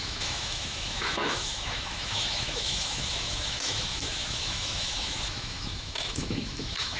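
Wood fire burning in a clay oven, crackling: a steady soft hiss with a few sharp pops. The loudest pop comes about three and a half seconds in, and a cluster of smaller pops follows near the end.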